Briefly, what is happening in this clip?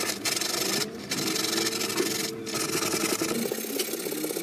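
Hand sanding with sandpaper on a flat stone.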